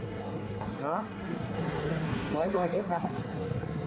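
Street traffic: a motor vehicle passing close by, its engine hum and road noise swelling about halfway through, under short bits of talk.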